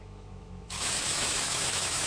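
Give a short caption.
Electric disc sander running.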